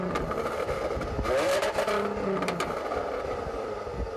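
Jaguar F-Type's supercharged V6 revved with the car standing still, heard at its twin centre exhaust. The revs climb sharply about one and a half seconds in and then fall away, with sharp cracks and pops from the exhaust along the way.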